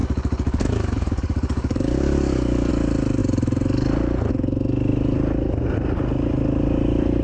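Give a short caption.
Yamaha Raptor 700 quad's single-cylinder four-stroke engine running under way, heard from the rider's seat.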